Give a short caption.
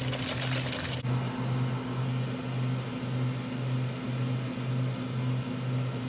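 Self-serve soda fountain pouring Pepsi into a foam cup.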